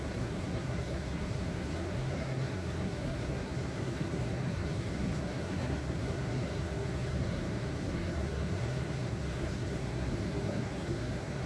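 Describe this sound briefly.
Steady hum of a running motor with a constant rushing noise, unchanging throughout.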